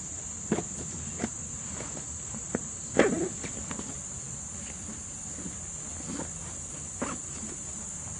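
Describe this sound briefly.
Steady high-pitched insect chorus.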